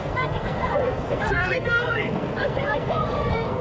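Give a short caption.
Wild mouse roller coaster car running along its track with a steady low rumble, through the lift hill and the turns on the top level. Several short high-pitched squeals that rise and fall come at intervals over it.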